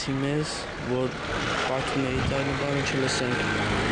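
Speech: a boy talking in Armenian into an interviewer's microphone, in short phrases over a steady low rumble.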